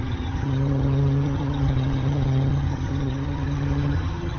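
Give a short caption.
Cat 730 articulated dump truck's diesel engine running under the cab.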